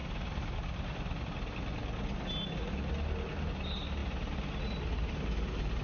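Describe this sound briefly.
Street traffic with a heavy diesel vehicle engine running steadily.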